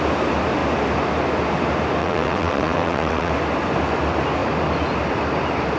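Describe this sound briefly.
Distant surf breaking on the shore: a steady wash of waves, swelling slightly a couple of times.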